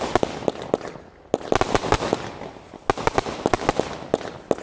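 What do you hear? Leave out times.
Standard Fireworks Witchcraft single-ignition barrage cake firing shot after shot: rapid sharp bangs and pops of tubes launching and shells bursting, in quick clusters.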